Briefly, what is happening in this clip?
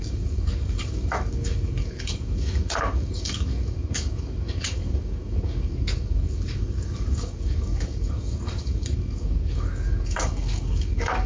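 A person eating roti by hand: chewing and mouth sounds with scattered sharp clicks and taps, a few of them louder, over a steady low hum.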